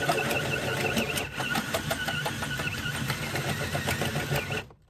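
Cordless drill running under load, cutting through a steel brace beneath a van's sheet-metal floor, with a steady whine and an irregular rattling chatter. It stops briefly near the end and starts again.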